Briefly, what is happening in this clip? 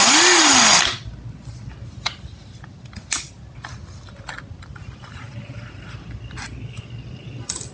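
Bosch GSB 180-LI 18 V cordless combi drill running in short trigger bursts.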